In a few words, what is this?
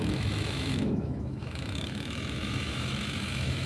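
model motor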